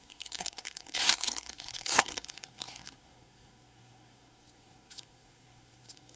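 A 2008-09 Fleer Ultra hockey card pack wrapper being torn open and crinkled: a run of crackling rustles lasting about three seconds, followed by a few faint clicks.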